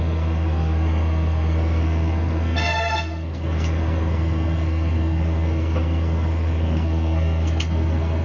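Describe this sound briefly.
Engine idling with a steady low hum throughout.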